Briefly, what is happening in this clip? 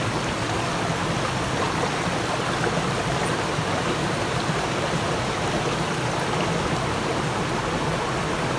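A small rocky stream running steadily: a faint, even rush of water.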